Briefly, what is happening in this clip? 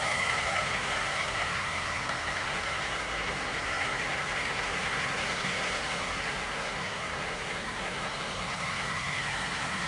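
Honda Accord's 1.8-litre four-cylinder engine idling steadily, heard close up with the hood open.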